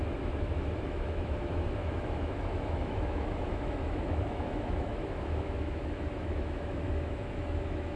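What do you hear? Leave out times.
Running noise inside a Nose Electric Railway 5100-series resistance-controlled electric train: a steady rumble of wheels and motors.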